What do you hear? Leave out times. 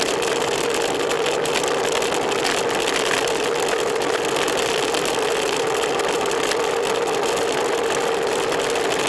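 Steady rush of wind over the microphone of a camera mounted on a racing bicycle, mixed with tyre noise on asphalt, at a constant level throughout.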